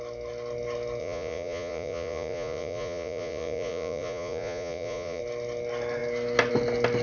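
Sherline 4000 milling machine's spindle motor running steadily, spinning an edge finder: a faint even hum. A few light ticks come near the end.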